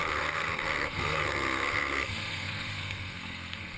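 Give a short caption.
Dirt bike engine running while riding a rough trail, the revs rising and falling over and over as the throttle is worked, with a couple of brief drops in revs.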